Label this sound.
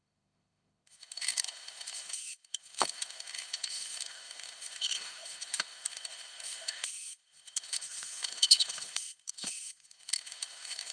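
wood scraping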